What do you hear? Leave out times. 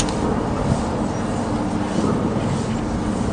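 A small wind turbine running: a steady mechanical hum from the nacelle.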